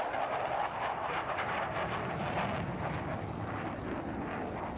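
Jet noise from a Thunderbirds F-16 Fighting Falcon passing close and pulling away in afterburner, loud and ragged with a crackle, easing slightly over the last couple of seconds.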